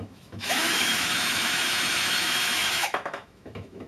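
Electric screwdriver running for about two and a half seconds, backing out a screw from the steel side frame, speeding up as it starts and stopping abruptly; a few small clicks follow.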